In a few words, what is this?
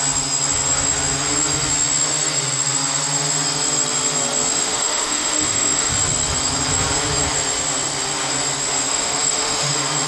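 multicopter drone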